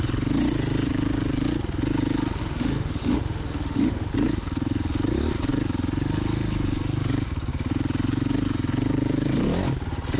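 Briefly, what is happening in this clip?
Husqvarna FE 501's single-cylinder four-stroke enduro engine being ridden, its note rising and falling with the throttle and dropping briefly many times as the rider comes on and off the gas.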